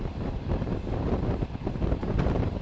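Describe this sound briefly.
Passenger train running at speed, heard from an open carriage window: a steady rumble of wheels on rails mixed with rushing wind buffeting the microphone.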